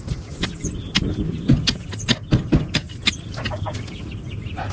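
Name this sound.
digging tool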